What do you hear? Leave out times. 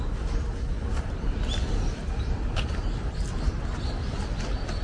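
Birds chirping and calling over a steady low outdoor rumble.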